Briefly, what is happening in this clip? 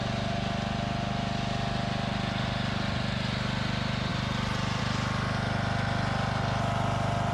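Craftsman 20 hp lawn tractor engine running steadily at full throttle as the tractor drives along, with no hesitation.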